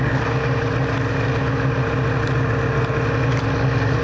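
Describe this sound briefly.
Polaris snowmobile engine running at a steady idle, its pitch and level even throughout.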